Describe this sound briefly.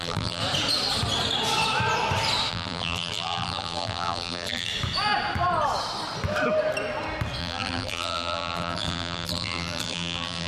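Basketball dribbling and bouncing on a hardwood gym floor with many short sharp strikes, under constant voices from players and onlookers in a large gym hall.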